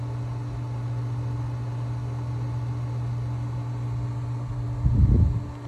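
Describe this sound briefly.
Above-ground pool pump motor and sand filter running with a steady hum.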